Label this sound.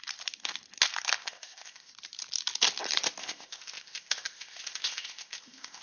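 foil wrapper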